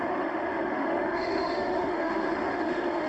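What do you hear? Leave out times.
Recorded GP38-2 diesel locomotive working in a yard, its engine running steadily.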